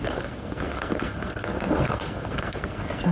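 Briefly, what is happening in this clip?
A plastic snack packet crinkling and crisp seaweed snack sheets crackling as they are pulled out of the bag by hand.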